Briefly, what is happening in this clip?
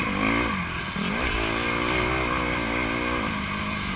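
Honda CRF150R's 150cc four-stroke single-cylinder engine running hard, revving up and dropping back again and again as the rider accelerates, shifts and backs off through the track's sections.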